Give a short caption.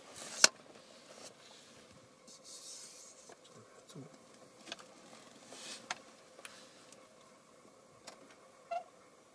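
Vultures squabbling at a carcass: scattered short, harsh noisy bursts.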